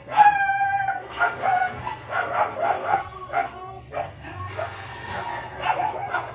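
A young puppy whining and yipping in a run of short high cries. The loudest is one long, steady whine about half a second in.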